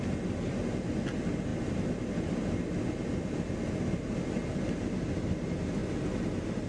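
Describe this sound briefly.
Wind buffeting the microphone, a steady low noise.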